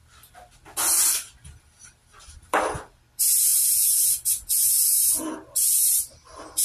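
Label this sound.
airbrush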